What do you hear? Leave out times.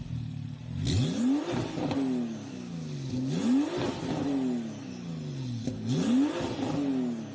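Porsche 997.2 Turbo's flat-six engine, fitted with a Fi valvetronic cat-back exhaust and catless downpipe, idling and revved in sharp throttle blips, each a quick rise and fall in pitch. There are about eight blips.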